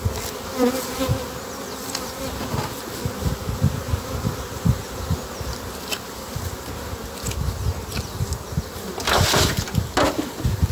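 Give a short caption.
Honeybees buzzing around an open hive, with a bee flying close past now and then in a louder pitched drone.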